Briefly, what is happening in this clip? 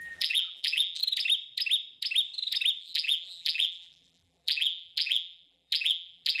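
Ashy tailorbird (Orthotomus ruficeps) singing.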